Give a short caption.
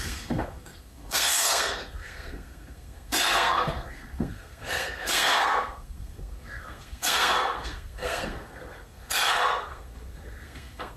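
Heavy, audible breathing during push-ups.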